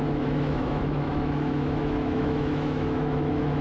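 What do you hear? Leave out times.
Fishing speedboat's engine running steadily at speed under a rush of wind and water noise, its pitch holding level.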